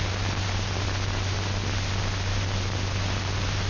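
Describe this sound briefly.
Steady hiss and low hum of an old 1940 film soundtrack, with no other sound.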